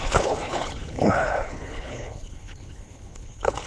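Hooked bass splashing at the water's surface while being reeled toward the kayak, with a louder splash about a second in and a few faint clicks near the end.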